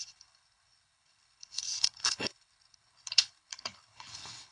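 A few light clicks and taps, scattered unevenly, with a soft rustle about four seconds in, like small objects being handled.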